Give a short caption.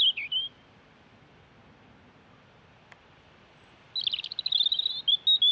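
American robin calling.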